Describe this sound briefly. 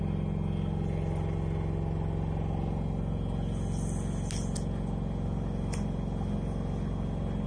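LG FV309N front-loading washing machine with an inverter direct-drive motor running mid-cycle: a steady low hum as the drum turns the wet laundry.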